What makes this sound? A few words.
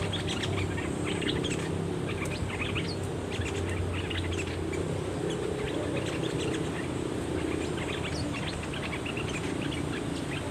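bulbul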